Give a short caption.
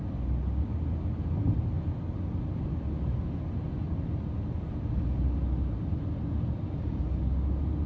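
Steady rumble of road, tyre and engine noise heard from inside a vehicle travelling at highway speed.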